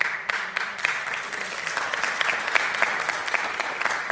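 Congregation applauding: many hands clapping at once, starting suddenly and dying away near the end.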